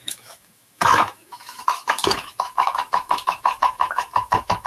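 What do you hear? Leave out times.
Acrylic paint being stirred in a plastic cup with a wooden craft stick.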